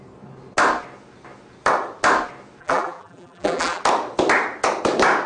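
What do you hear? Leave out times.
A small group slow-clapping.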